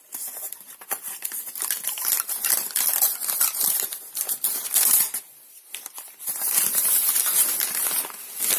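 Crumpled packing paper crinkling and rustling as hands handle and fold it around a plant. It is loudest about four and a half seconds in, with a short lull just after.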